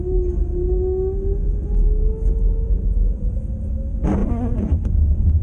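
Car engine accelerating, heard from inside the cabin over a steady low road rumble: its tone climbs quickly at the start, keeps rising slowly, then drops away about three and a half seconds in, where a brief wavering sound comes.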